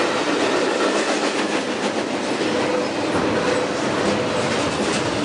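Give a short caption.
Double-stack intermodal container train's well cars rolling past at close range: a steady rumble of steel wheels on rail, with a dense run of clacks as the wheels pass over rail joints.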